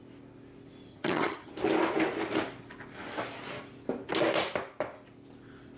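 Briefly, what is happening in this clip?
Lid of a plastic biscuit tin being prised off and handled.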